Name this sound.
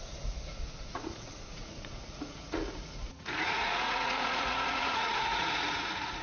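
mixer grinder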